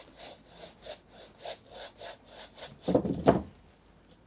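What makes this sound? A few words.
paintbrush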